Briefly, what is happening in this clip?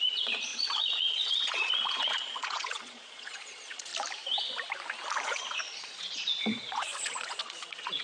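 Canoe paddling: irregular splashes and drips of water from the paddle strokes, with small sharp knocks.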